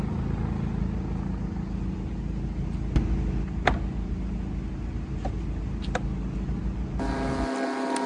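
Steady low background hum with a few light clicks and knocks of plastic grille and bumper parts being handled. Near the end the hum drops out abruptly and rapid clicking starts.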